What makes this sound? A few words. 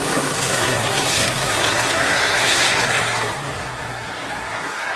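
truck engine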